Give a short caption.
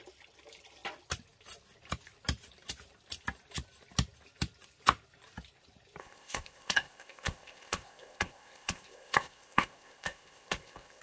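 Heavy chopping knives striking bamboo strips, shaping them into stakes.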